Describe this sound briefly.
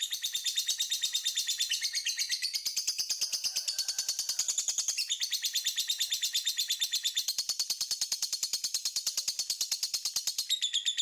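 Lovebird giving a long, unbroken, very rapid high chattering trill, the 'ngekek panjang' prized by keepers in a fighter bird.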